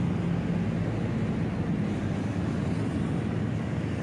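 Steady city road traffic: motorcycles and cars passing on a busy street.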